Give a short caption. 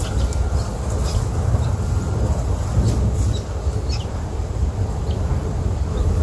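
Ducklings peeping.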